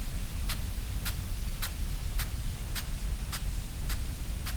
Malton, UK - crop irrigation ... potatoes ...
crop irrigation ... potatoes ... dpa 4060s clipped to bag to zoom h5 ... unattended time edited extended recording ... bird calls ... from ... yellow wagtail ... wood pigeon ... pheasant ... wren ...
North Yorkshire, England, United Kingdom